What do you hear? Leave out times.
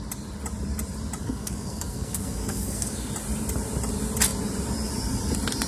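A car driving on a wet road, heard from inside the cabin: a steady low rumble of engine and tyres with a hiss of spray, and many sharp, irregular ticks of raindrops hitting the windshield.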